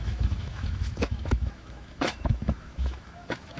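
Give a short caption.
Irregular clicks and knocks of kitchen handling: cut passion fruit shells and utensils being worked against plastic bowls while the pulp is scooped out.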